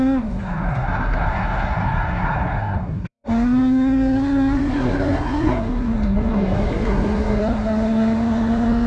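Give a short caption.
Drift car's engine heard from inside the cabin, held at high revs through long slides.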